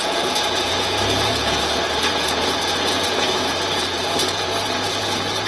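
Land Rover front brake drum spinning fast on its hub, with a steady mechanical running noise and low hum. The drum is out of balance from poor manufacture, the cause of a vibration above 50 mph.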